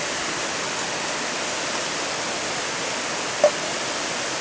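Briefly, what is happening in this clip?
Steady rush of a shallow river flowing over stones.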